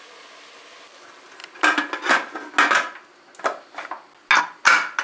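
Stainless-steel pressure cooker lid being set on the cooker and worked into place: a run of metallic clanks and scrapes starting about one and a half seconds in, the two sharpest clunks near the end as the lid seats.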